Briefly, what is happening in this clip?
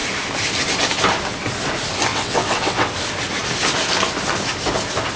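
Hands rubbing and pressing a scrap of printed paper flat onto wet acrylic paint in an art journal, a continuous papery rustle of small strokes, done to lift off some of the paint.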